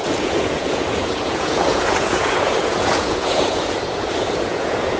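Steady wash of wind and channel water lapping against the granite jetty rocks.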